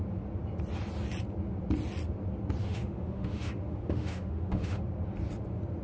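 Wire-bristled slicker-type brush raking through dyed faux fur in quick repeated strokes, about two a second, over a low steady hum. The fur is being brushed straight so the dyed pile won't clump and stick together.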